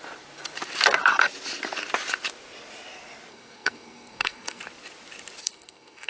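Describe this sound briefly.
Scattered clicks, taps and short scrapes of handling as a camcorder is held against a metal adapter ring clamped in a lathe chuck to check the fit, with louder bunches of clatter a few times.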